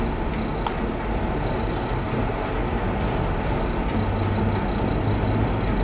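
Steady outdoor traffic rumble and hiss, with a constant thin high whine over it.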